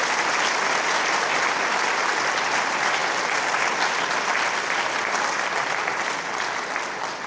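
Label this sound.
audience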